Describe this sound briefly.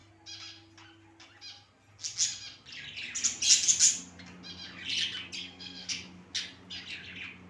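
Pet budgerigars chattering and chirping in quick, uneven bursts, with wings fluttering now and then.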